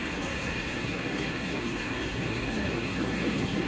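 Steady background hiss with faint, even high-pitched tones underneath, with no distinct sound event: room tone on the narration's microphone.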